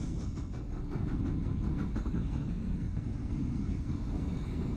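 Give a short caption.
Heritage railway train running along the track.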